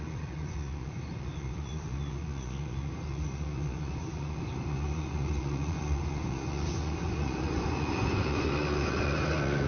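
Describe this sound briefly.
Diesel locomotive hauling an express passenger train as it arrives at the platform.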